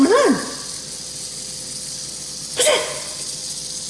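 Small Yorkshire terrier barking at toy cockroaches: a rising-and-falling bark at the start and a shorter, sharper bark about three seconds in.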